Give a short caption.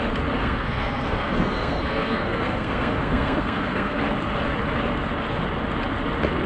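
Steady wind and road noise of a bicycle ride.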